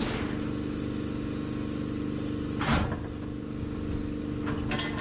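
A vehicle engine running at a steady note, with a few sharp knocks near the start, about midway and near the end.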